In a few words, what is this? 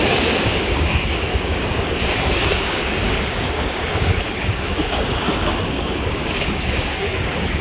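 sea waves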